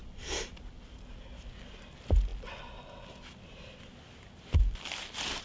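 Two heavy, deep thuds a little over two seconds apart, the second the louder, as a wooden post is set upright in a dug hole and the earth around its base is tamped down. Dry leaves rustle and scuff in between and after.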